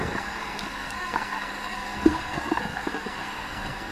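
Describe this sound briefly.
Underwater ambience recorded through a submerged camera.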